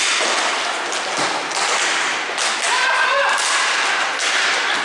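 Ball hockey play: sticks and ball clacking and thudding in scattered sharp knocks, with a player's shout about three seconds in.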